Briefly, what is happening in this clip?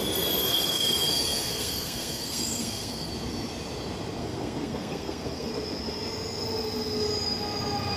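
Norfolk Southern freight cars rolling past close by: a steady rumble of wheels on rail, with clicking over the rail joints and high squealing from the wheels.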